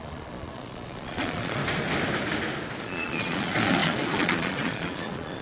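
Metal roll-up shutter door rattling and squealing as it rolls, lasting several seconds, with a few brief high-pitched squeals in the middle.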